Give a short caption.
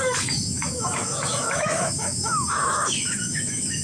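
Kelso gamefowl crowing and clucking.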